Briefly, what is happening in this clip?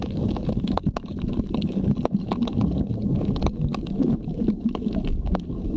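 Muffled underwater rumble and gurgle of water moving around the microphone, with scattered sharp clicks.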